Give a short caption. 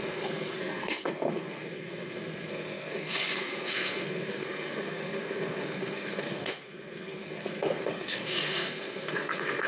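Tofu broth boiling in an earthenware pot on a gas stove.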